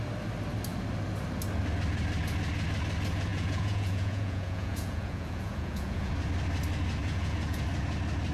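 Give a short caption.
GE B23-7 diesel-electric locomotive's 12-cylinder FDL diesel engine running loudly as the locomotive pulls its train at low speed.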